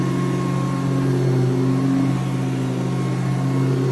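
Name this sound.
vacuum cleaner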